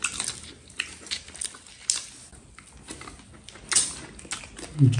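Hairy crab being picked apart and eaten by hand: scattered small clicks and crunches of shell, with chewing.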